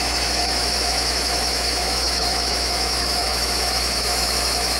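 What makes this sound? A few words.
insects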